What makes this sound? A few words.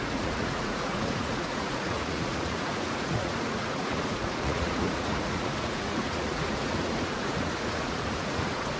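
river water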